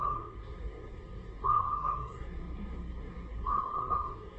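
Zebra dove (perkutut) cooing: three short, burry coos at a steady pitch, evenly spaced about two seconds apart.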